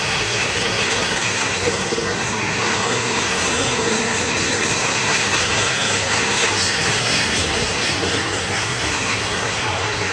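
Norfolk Southern double-stack intermodal freight train passing at speed: a steady rush and rumble of steel wheels on rail, with a rhythmic clatter over the rail joints in the middle.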